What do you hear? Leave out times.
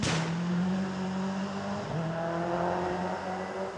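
Peugeot Cosworth rally car at full speed on a gravel forest stage: the engine note climbs and drops through repeated gear changes as it comes through a corner and past.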